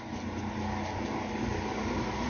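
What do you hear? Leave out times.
A motor vehicle's engine rumbling, growing steadily louder.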